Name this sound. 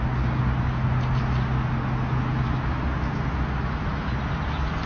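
ATV engine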